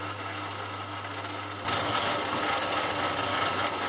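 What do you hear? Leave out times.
Drill press running with its bit drilling into a sheared steel locating pin in a Land Rover Series 3 gearbox shaft.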